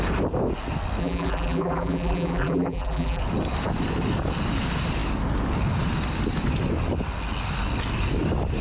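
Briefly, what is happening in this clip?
Wind buffeting the microphone and knobby mountain-bike tyres rolling over packed dirt at speed down a jump line: a loud, steady rush.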